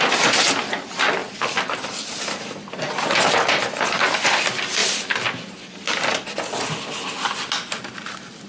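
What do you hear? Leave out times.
Kraft paper rustling and crinkling as it is folded and pressed along its creases by hand.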